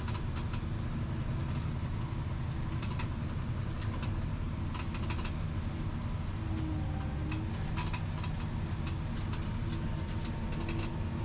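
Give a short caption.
Tractor engine running steadily under load while pulling a manure spreader that is flinging out manure, heard from inside the closed cab. Scattered light clicks and ticks ride over the drone.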